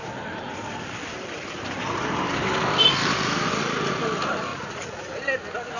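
A motor scooter passing close by. Its engine noise swells from about two seconds in, is loudest around the middle, and fades away by about five seconds.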